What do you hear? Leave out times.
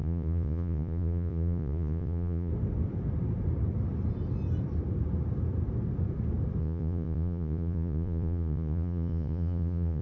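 Airbus A321 cabin noise in flight: a steady low rumble of the engines and rushing air.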